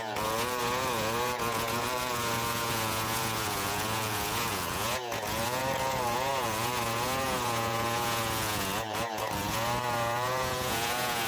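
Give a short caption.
Two-stroke chainsaw running at full throttle while ripping lengthwise through a log of pule wood to slab out planks. The engine pitch wavers up and down continuously as the chain bites and the load shifts.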